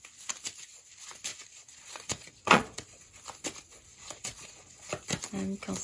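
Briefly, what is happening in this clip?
Tarot cards being shuffled and handled: soft, irregular clicks and rustles of card stock.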